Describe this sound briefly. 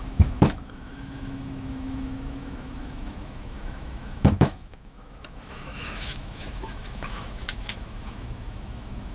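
Metal brake master cylinder parts handled and set down on a workbench: scattered sharp knocks and clinks.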